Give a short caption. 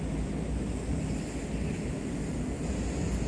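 Steady wind rumbling on the microphone, an even noise with no distinct events.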